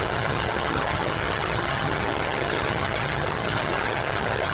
Cedar Creek Park, Parkway Boulevard, Allentown, PA, USA - Stream
A flowing stream through a park just outside of campus. This stream is a great place to sit and reflect, and this sound bite hopefully carries that calming atmosphere to you.